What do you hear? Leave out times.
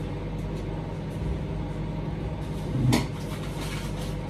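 Kitchen handling noises over a steady low hum.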